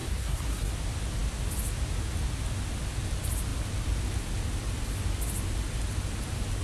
Soundscapes > Nature
20250906 00h00 Gergueil Garden ambience DJI single
Subject : Ambience recording from a garden in Gergueil. Recorded from under a wheel barrow. Date YMD : 2025 September 06 at 00h00 Location : Gergueil 21410 Bourgogne-Franche-Comte Côte-d'Or France Hardware : Dji Mic 3 internal recording. Weather : Processing : Trimmed and normalised in Audacity.